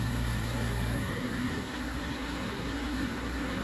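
A car engine idling steadily, a low hum with a slight change in tone about a second in.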